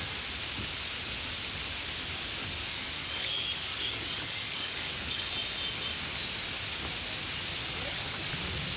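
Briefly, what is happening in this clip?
Steady hiss of heavy monsoon rain, with a low rumble of traffic underneath.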